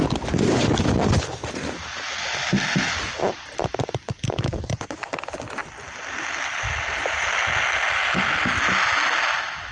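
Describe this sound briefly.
Crackling and clicking from a handheld magnetic pickup microphone.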